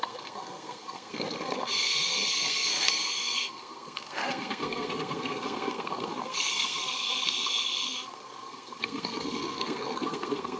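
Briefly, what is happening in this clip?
Scuba diver breathing through a regulator underwater: a hissing inhale through the demand valve.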